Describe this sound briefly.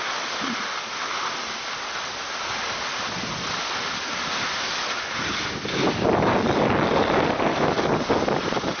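Wind buffeting the microphone over a steady hiss of skis sliding on snow.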